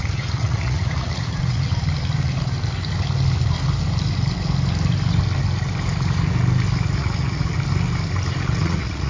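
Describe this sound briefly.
Water trickling, under a steady low rumble.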